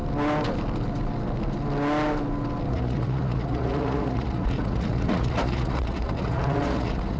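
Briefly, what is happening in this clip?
In-car sound of a Ford Fiesta ST150 rally car's 2.0-litre four-cylinder engine driven hard on a wet gravel stage.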